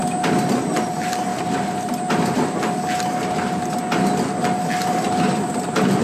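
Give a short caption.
Paper bowl forming machine running: continuous rapid mechanical clattering and knocking, with a steady tone held throughout.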